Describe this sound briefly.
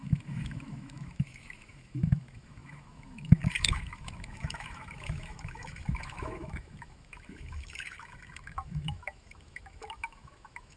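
Muffled underwater sound around a submerged camera: irregular low water rumbles and sloshing from swimming movement, with scattered clicks and knocks.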